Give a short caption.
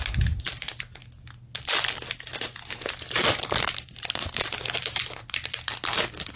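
Foil wrapper of a Pokémon Sun & Moon booster pack crinkling and tearing as it is ripped open by hand: a dense run of crackles.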